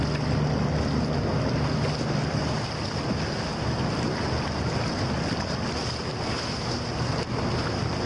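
Rushing whitewater of a river rapid, heard from a boat running through it, with splashing paddle strokes.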